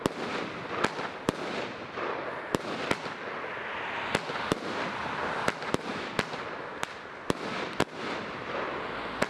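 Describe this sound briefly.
Stenskoven consumer fireworks battery (cake) firing continuously: dozens of sharp bangs over a constant dense crackle of launches and bursting stars.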